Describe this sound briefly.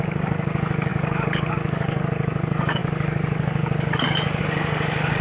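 An engine running steadily at idle, an even low hum with a fine regular pulse that doesn't change.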